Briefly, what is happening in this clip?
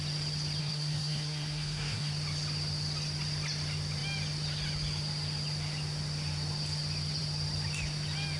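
Outdoor ambience: a steady high insect drone with scattered short bird chirps, over a low steady hum.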